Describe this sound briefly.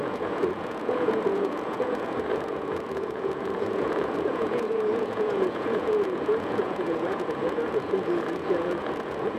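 Steady road and tyre noise inside a car cruising at highway speed, with a faint radio voice running underneath.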